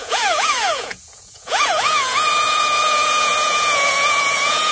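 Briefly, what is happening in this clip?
Husqvarna 540i XP battery top-handle chainsaw in economy mode: a short squeeze of the trigger with the pitch swooping up and down, a brief stop.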